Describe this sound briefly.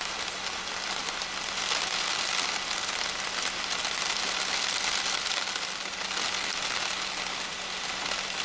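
Steady rain falling on canal water: an even hiss dotted with many small ticks of drops landing.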